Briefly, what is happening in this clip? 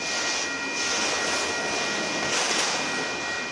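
Freight train of autorack and hopper cars rolling past.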